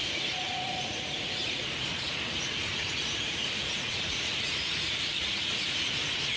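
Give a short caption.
A flock of common mynas chattering and chirping together in a dense, unbroken chorus, with a few lower whistled notes now and then.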